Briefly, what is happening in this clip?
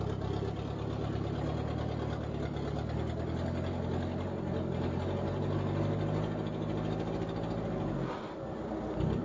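Small cab-over dump truck's engine labouring as the truck crawls through deep mud.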